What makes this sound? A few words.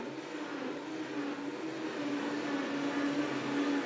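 blender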